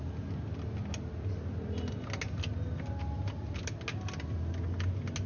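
Clear plastic clamshell food box crackling and clicking as it is pressed shut, about a dozen sharp irregular clicks, over a steady low hum.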